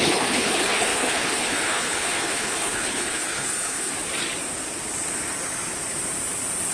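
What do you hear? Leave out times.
Airbus A380's four Rolls-Royce Trent 900 turbofan engines on final approach, passing low and close.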